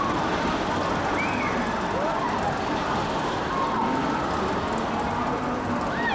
Berlin, Dircksenstr. - christmas fun fair: swinging hammer
a big swinging hammer next to the rollercoaster